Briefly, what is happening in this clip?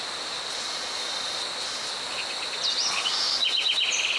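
Insects, likely crickets, keep up a steady high-pitched trill throughout.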